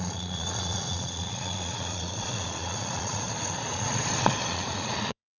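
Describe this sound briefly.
A bundle of matches and loose match heads burning in a big flare-up, a steady rushing hiss and fizz.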